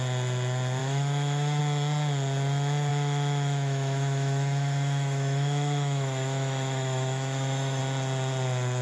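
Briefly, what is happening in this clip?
Huztl MS660-clone two-stroke chainsaw running at full throttle under load while milling a cherry log.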